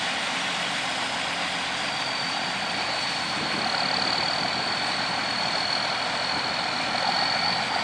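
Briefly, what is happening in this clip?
Farm tractor engines running steadily while a Brent grain cart's unloading auger pours shelled corn into a gravity wagon.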